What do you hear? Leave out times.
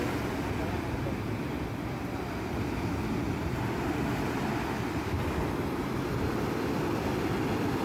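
Sea surf washing in a steady rush, with wind buffeting the microphone; the noise swells a little now and then as waves come through.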